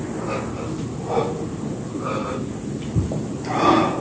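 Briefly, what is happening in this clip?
A man breathing hard to recover from a set of push-ups.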